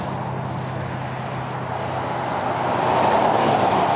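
Highway traffic noise from passing cars, swelling as a vehicle goes by about three seconds in, over a steady low hum.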